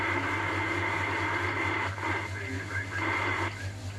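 Yaesu FT-2900 VHF FM transceiver's speaker playing a received signal on a busy channel: a steady hiss with a muffled voice coming through in the second half, over a constant low hum.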